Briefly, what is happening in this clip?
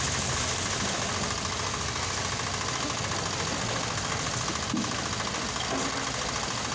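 A small engine runs steadily with a fast even pulsing.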